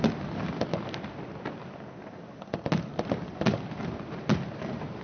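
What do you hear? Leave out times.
Aerial fireworks shells bursting.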